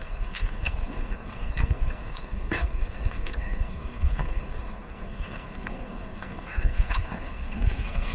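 Steady high-pitched insect chorus, with a few short sharp clicks and smacks scattered through it from the honeycomb being bitten and handled.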